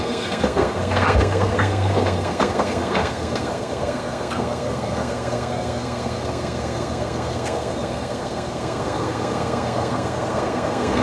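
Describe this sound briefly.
Whirlpool Duet WFW97HEDC front-loading washer's direct-drive drum tumbling a wet load of towels in the main wash, with water sloshing and spraying into the drum over a steady low motor hum.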